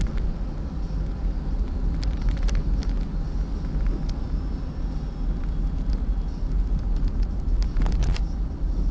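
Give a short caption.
Steady low rumble of a car's engine and tyres heard from inside the cabin while driving.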